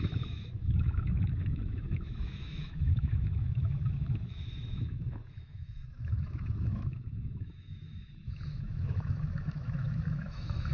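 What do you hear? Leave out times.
Scuba diver breathing through a regulator underwater.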